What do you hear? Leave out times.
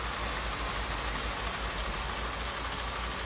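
Diesel engine of a MAN TGX 26.480 truck idling steadily.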